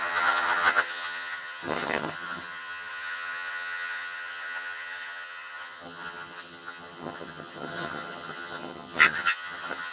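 Mountain bike coasting down a dirt singletrack, heard faintly from a helmet camera: low tyre and wind noise, with short clatters of the bike over bumps, the sharpest about nine seconds in.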